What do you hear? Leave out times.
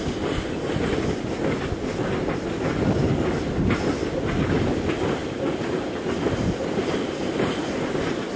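Narrow-gauge sugar cane train rolling past: a small diesel locomotive hauling a rake of empty cane bins, with a steady rumble and a regular clickety-clack of the wheels over the rail joints.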